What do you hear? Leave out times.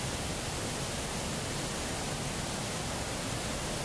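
Waterfall cascading over rock boulders: a loud, steady rush of water.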